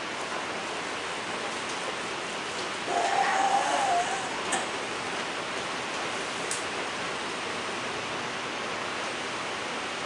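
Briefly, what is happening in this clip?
Steady background hiss.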